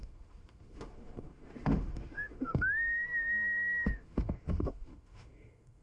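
A high whistled note: two short chirps, then one note that glides up and is held for about a second and a half. Knocks and rubbing from the camera being handled come before and after it.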